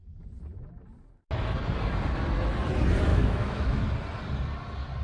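Loud rushing noise of the electric BRO all-terrain vehicle driving across deep snow, heard from outside, with no engine note. It starts abruptly about a second in, after a quiet stretch, and is loudest around the middle.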